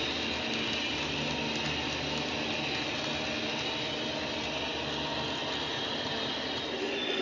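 Sound-fitted OO gauge Dapol Class 52 Western model locomotive: its DCC decoder (Howes sound) plays a steady diesel-hydraulic engine drone through an EM2 speaker, along with the model train running on the track. The sound grows louder with a stronger low note from about seven seconds in, as the locomotive comes closer.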